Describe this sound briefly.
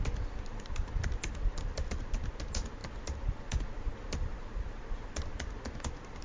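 Typing on a computer keyboard.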